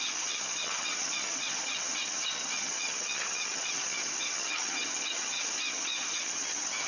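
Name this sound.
bird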